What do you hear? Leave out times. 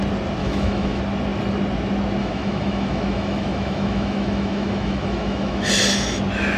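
A man smoking.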